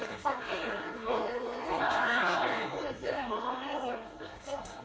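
Several people talking over one another and laughing, with drawn-out exclamations of "oh" near the middle.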